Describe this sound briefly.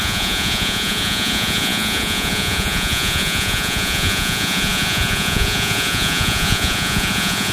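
Fiat 640 tractor's four-cylinder diesel engine running steadily while it pulls a laser land leveler through dry soil.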